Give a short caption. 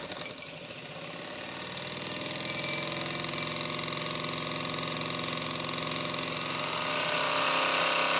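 Mamod SE2 toy steam engine running, its single oscillating cylinder giving a fast steady beat over hissing steam.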